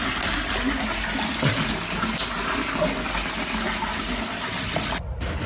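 Steady rush of running water with a few light clicks; it cuts off abruptly near the end.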